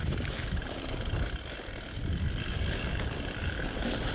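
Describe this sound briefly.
Mountain bike riding down a rough dirt singletrack: tyre rumble and the bike rattling over bumps, with wind buffeting the microphone and scattered sharp knocks.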